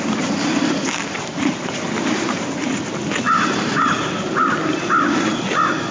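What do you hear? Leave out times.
A bird calling over and over in the background.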